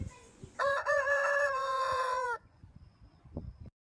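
A rooster crowing once: a single cock-a-doodle-doo about two seconds long, starting about a second in, with its last note held steady before it drops off.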